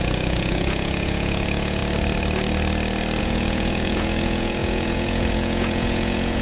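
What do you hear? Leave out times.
79cc four-stroke single-cylinder engine of a Phatmoto Rover motorized bicycle running under way, its pitch rising and falling as the throttle is worked.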